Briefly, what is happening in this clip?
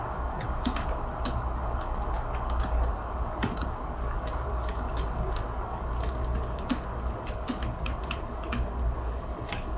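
Typing on a compact white keyboard with round keycaps: short, irregular key clicks in quick runs with short pauses, over a steady background hum.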